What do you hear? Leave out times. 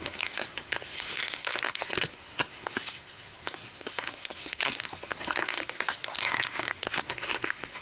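Hands handling small hard objects, probably plastic parts.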